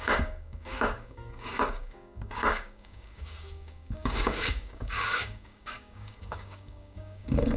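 Knife cutting raw peeled potatoes on a wooden cutting board: four sharp chops about three quarters of a second apart, then a longer, rougher stretch of cutting. Near the end, a dull thud as potato pieces go into a stainless steel pot.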